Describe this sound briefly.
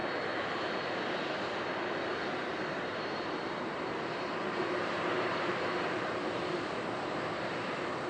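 Boeing 767-300's twin turbofan engines at low taxi power as the airliner rolls slowly past: a steady rushing hum with a thin high whine.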